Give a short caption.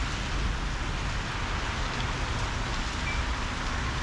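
Car driving on a wet road.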